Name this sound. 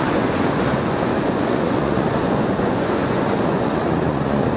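wind noise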